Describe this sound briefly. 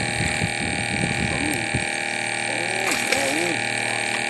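A steady hum of several held tones.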